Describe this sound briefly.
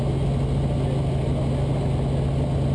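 Robinson R44 Raven II helicopter in cruise heard from inside the cabin: a loud, steady drone of rotors and its six-cylinder Lycoming piston engine, with a strong low hum that never changes.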